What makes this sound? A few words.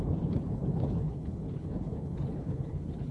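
firework echo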